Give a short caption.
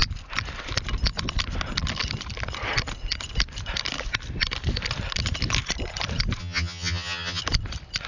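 Footsteps on a concrete sidewalk heard through a chest-mounted GoPro, a continual run of impacts as the wearer moves along, over a steady low rumble on the microphone.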